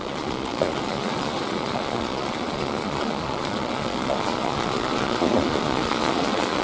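Model freight train rolling on the layout's track behind a Fleischmann class 151 model locomotive: a steady rattling whirr of many small wheels on the rails, with a few light clicks.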